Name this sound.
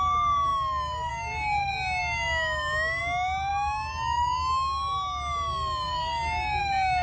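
police siren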